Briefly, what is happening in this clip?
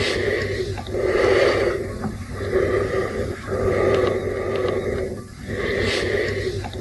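Loud, raspy heavy breathing.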